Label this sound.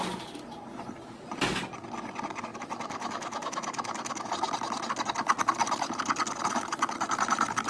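mesh strainer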